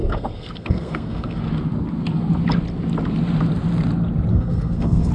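Water lapping against the hull of a plastic fishing kayak, with scattered small knocks and ticks, over a steady low rumble of wind on the microphone.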